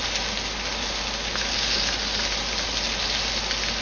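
Lamb chops sizzling on a hot cast-iron grill pan, a steady sizzle with faint crackles, as oily marinade is brushed over them.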